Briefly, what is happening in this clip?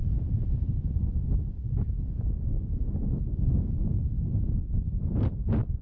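Wind blowing across the camera's microphone.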